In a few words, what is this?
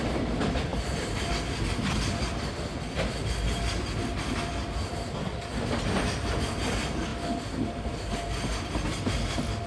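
freight train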